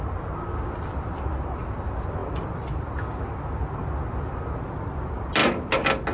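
Steady low rumble of wind on the microphone, with one sharp knock about five seconds in, followed quickly by a few lighter knocks.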